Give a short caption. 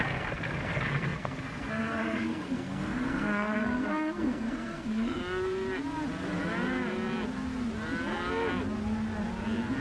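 A herd of cattle mooing, many overlapping rising-and-falling calls over a steady rumble of the moving herd.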